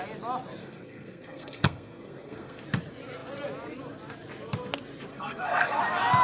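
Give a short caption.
A referee's whistle gives one short blast.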